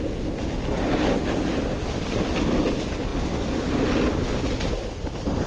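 Wind rushing over the microphone of a snowboarder riding downhill, mixed with the rough scrape of the snowboard sliding over groomed, tracked snow.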